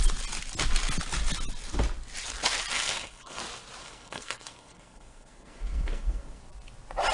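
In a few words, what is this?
card packaging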